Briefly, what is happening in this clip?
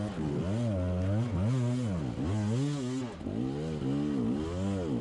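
Off-road dirt bike engine revving up and down over and over, its pitch rising and falling in quick throttle bursts with short lulls between them, as it is ridden over rough, muddy ground.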